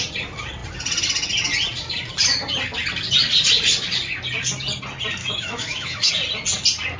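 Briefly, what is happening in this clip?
A flock of budgerigars chattering in an aviary.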